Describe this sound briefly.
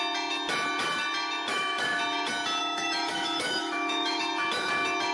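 A five-bell church peal in D4, cast by Barigozzi in 1952, played by hand as allegrezze: the clappers are struck against the hanging bells from a lever keyboard. Quick strikes follow one another without a break, so the notes overlap in a continuous ringing.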